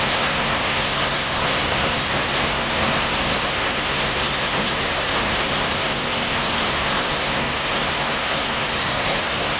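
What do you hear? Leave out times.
Heavy thunderstorm rain falling steadily with an even hiss.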